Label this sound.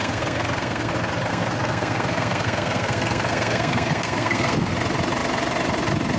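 tractor engine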